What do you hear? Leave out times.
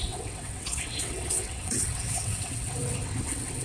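Spatula stirring and tossing sliced cabbage and carrots in a frying pan.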